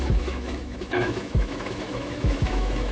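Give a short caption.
Wooden spoon stirring soup in a large aluminium stockpot.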